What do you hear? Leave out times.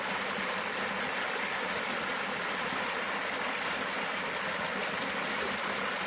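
Shallow rocky stream running over cobbles and stones, a steady rush of water.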